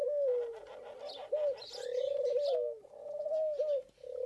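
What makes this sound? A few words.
dove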